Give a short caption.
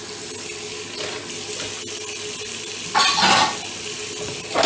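Dishes and utensils knocking and clattering now and then during washing up at a kitchen sink, over a steady low hiss.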